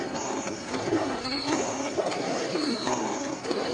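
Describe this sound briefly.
Railway carriage rolling slowly past close by.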